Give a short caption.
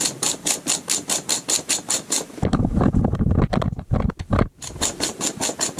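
Hand tools at work on a motorcycle wheel: a socket ratchet clicks in quick, even runs, with knocks, clinks and scrapes of tools and parts in between.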